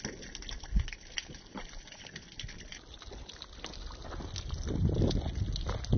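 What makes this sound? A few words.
footsteps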